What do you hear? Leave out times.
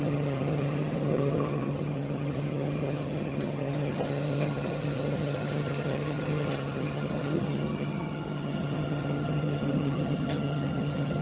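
Tram running along the line: a steady electric hum with higher whining tones that come and go, and a few sharp knocks.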